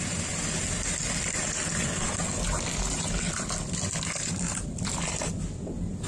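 Water poured into a bowl of chopped pumpkin and spices, splashing onto the pieces. The pour grows busier about a second in, then thins out and stops about five seconds in, leaving a few light clicks.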